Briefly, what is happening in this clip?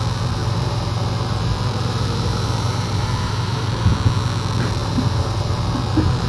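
Steady low electrical hum with a faint even hiss, with no clear event over it.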